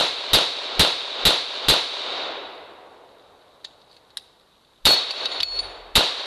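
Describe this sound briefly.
Gunfire at a reactive target.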